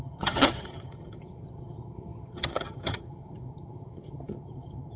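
Fishing reel's drag buzzing out in short bursts as a hooked fish pulls line: one longer burst about half a second in and three quick ones around three seconds in. A steady low motor hum from the boat runs underneath.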